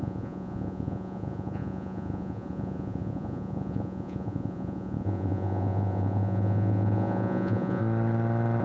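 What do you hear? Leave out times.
Wag-Aero light aircraft's piston engine and propeller during the pre-takeoff run-up: running steadily at low rpm.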